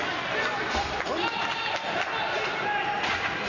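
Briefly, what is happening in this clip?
Spectators at an ice hockey game talking and calling out over one another, with scattered clacks and thuds of sticks and puck on the ice and boards.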